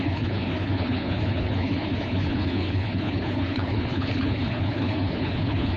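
Steady background hum and hiss, with no distinct events.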